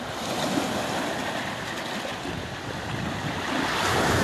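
Wind rushing across the microphone over lake waves washing against boulders, growing louder near the end.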